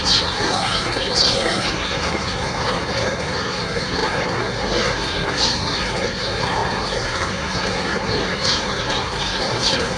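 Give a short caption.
Small birds chirping.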